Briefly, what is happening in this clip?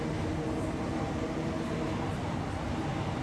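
Montréal Métro Azur rubber-tyred train running between stations, heard from inside the car: a loud, steady rumble with a low hum.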